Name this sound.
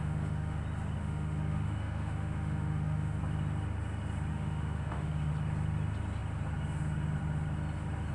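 boat engine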